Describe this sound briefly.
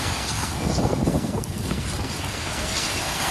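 Wind buffeting the microphone over surf breaking on a shingle beach.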